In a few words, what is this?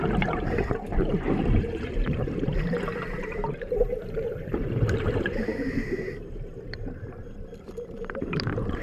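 scuba bubbles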